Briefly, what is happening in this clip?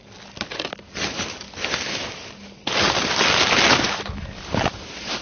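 Dry leaves, twigs and brush rustling and crunching as someone moves through forest undergrowth.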